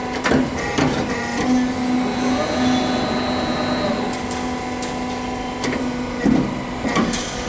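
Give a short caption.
Garage door track roll forming machine's punching station running: a steady machine hum.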